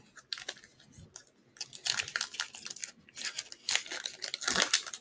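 Foil trading card pack wrapper crinkling and being torn open by hand: a few scattered crackles, then a dense run of crackling from about two seconds in.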